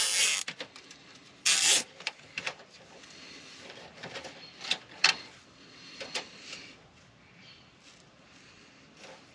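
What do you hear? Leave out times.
Hands working a diesel heater fuel line and its hose clamps into place: irregular clicks, knocks and rubbing of hose and metal fittings.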